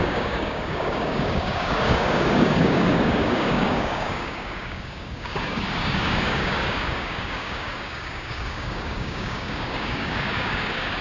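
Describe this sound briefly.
Sea surf.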